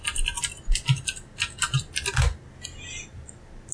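Computer keyboard typing: a run of irregular keystrokes, with one heavier keystroke about two and a half seconds in.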